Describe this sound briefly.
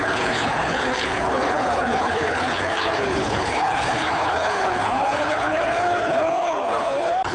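Diesel engines of racing combine harvesters running hard under load, with a loudspeaker announcer talking over them without a break.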